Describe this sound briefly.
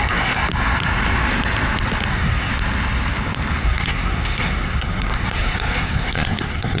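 Flood water rushing and splashing on a flooded street, with rain falling and scattered knocks and thumps.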